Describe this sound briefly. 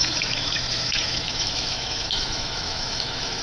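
Thin stream of water running from a bathroom faucet into a sink basin, steady throughout, with scattered drips and splashes as a cat drinks from the stream.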